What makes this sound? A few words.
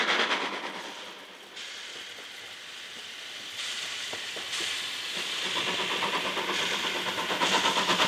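steam locomotive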